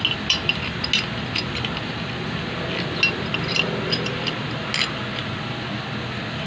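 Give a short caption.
Threaded steel pipe fittings and pipe wrenches clinking and clicking against each other as the fittings are screwed together and tightened. The sharp clinks come in scattered clusters over steady background noise.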